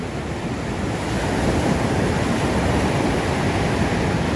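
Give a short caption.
Ocean surf.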